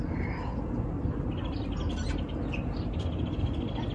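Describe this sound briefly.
Small birds chirping.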